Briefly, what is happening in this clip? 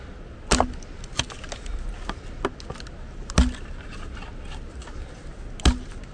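Hatchet chopping a branch on a wooden chopping block.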